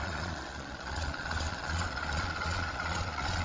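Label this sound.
tractor engine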